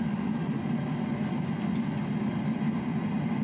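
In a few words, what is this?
forge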